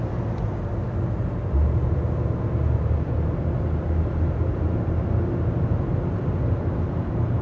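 Steady low road and engine rumble heard inside a car cabin at highway speed, a little louder from about one and a half seconds in.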